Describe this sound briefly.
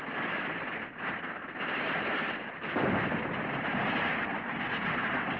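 Horses galloping and a horse-drawn wagon rattling at speed: a dense, continuous clatter of hooves and wheels with irregular sharp knocks, heard through an early-sound-era film track.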